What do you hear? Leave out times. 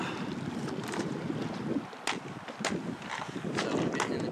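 Steady rush of river current around a drifting inflatable raft.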